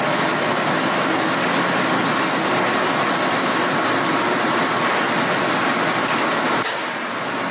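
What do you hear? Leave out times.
Steady machinery hum.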